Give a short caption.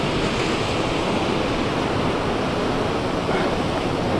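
Ocean surf washing onto the beach, a steady rushing noise that swells and ebbs, with wind buffeting the microphone.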